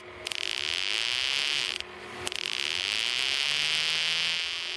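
Electromagnetic interference from a 12 V PC fan's motor, picked up by a homemade audioscope's sensor and played through its amplifier as a high buzzing whine, its pitch shifting as the fan is slowed by hand. The buzz drops out briefly near the start and again about two seconds in.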